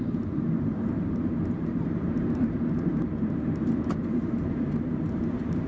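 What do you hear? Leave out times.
Steady engine and road noise inside a moving car, a low hum with tyre noise from wet asphalt.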